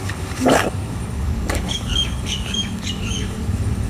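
A chicken lets out one short, harsh squawk about a second in, followed by a few quick, high chirps.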